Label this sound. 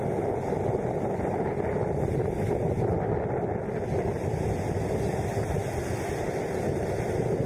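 wind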